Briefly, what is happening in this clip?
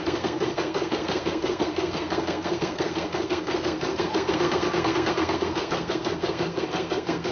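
CNY E900 portable embroidery machine stitching a design: a fast, even clatter of needle strokes.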